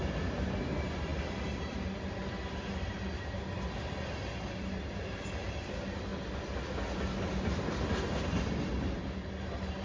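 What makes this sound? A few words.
freight train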